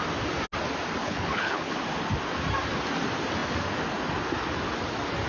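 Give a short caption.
Steady rush of water in a wave pool, with faint shouts of swimmers in the distance.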